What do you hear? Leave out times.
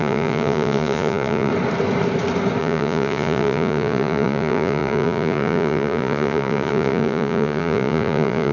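Outdoor propane burner under a seafood boil pot, running steadily at full heat to keep the pot at a rolling boil.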